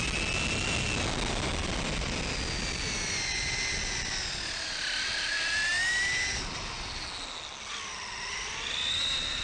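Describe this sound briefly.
Traxxas E-Revo 1/10 RC truck's brushless electric motor and gears whining, the pitch rising and falling with throttle and speed, over a loud rough rumble of tyres on asphalt and wind, heard from a camera mounted on the truck itself.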